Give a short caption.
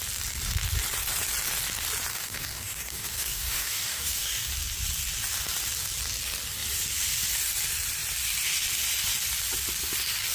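Sirloin steaks sizzling and spitting in a very hot steel frying pan, just turned over onto their uncooked sides.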